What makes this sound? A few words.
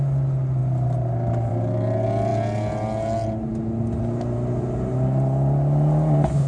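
car engine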